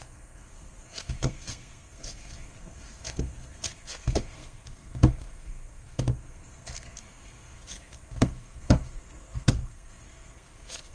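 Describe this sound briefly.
MoYu Meilong 10x10x10 cube being turned one-handed during edge pairing.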